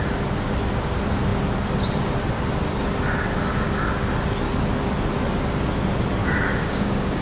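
Crows cawing in short bouts: a call or two near the start, about three in a row midway, and another near the end. Under them runs a steady low background hum.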